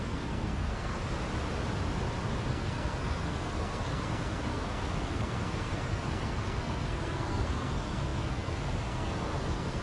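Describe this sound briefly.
Steady rush of falling water from a waterfall inside a grotto.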